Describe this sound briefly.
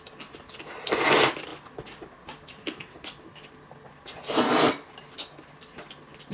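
Someone eating noodles with chopsticks.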